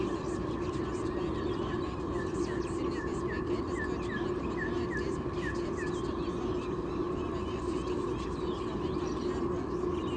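A steady hum under faint bird twittering; about a second in, a bird gives a run of about ten short, falling notes, roughly two a second, lasting some five seconds.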